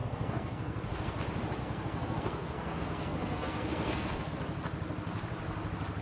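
Boat engine running steadily with a fast, even pulsing note, over waves washing on the rocks and wind on the microphone.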